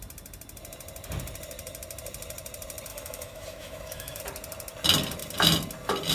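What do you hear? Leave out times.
Coleman Northstar dual-fuel lantern being worked by hand at its base while it is being lit.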